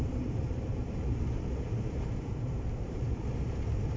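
Steady low rumble of an Iveco Hi-Way truck cruising at motorway speed, engine and tyre noise.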